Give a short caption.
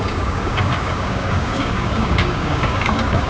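Loops and Threads Knit Quick plastic circular knitting machine being hand-cranked: light irregular clicks as its hooks turn past the carriage and knit a round of stitches, over a low steady hum.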